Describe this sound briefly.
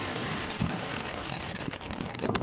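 Aerial firework shells launching from mortar tubes.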